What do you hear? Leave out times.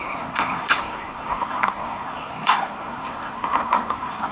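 Sharp, separate small clicks and taps of a small circuit board and component leads being handled and bent.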